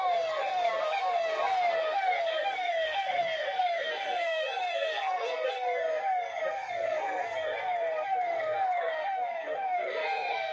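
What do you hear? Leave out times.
Sirens sounding as a public alert for a mask-awareness drive.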